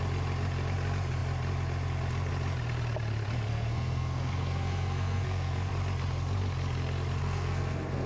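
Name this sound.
engine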